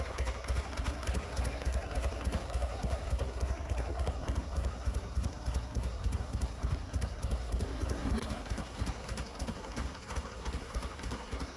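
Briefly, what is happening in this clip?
Buell air-cooled V-twin engines idling with a steady, pulsing beat.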